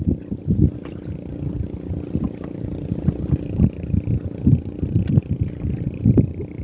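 Wind buffeting the microphone in irregular low thumps, over a steady low hum.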